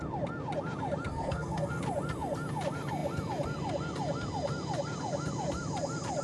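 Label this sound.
police siren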